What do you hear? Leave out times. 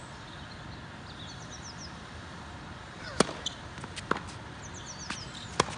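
Tennis ball struck by rackets and bouncing on the court in a rally.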